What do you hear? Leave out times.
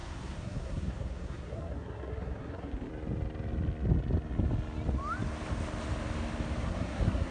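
Small surf breaking and washing up the beach, with wind buffeting the microphone. Under it runs the steady drone of an engine.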